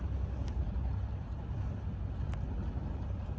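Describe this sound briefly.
Steady low rumble of a fishing boat's engine mixed with wind buffeting the microphone, with a few faint clicks.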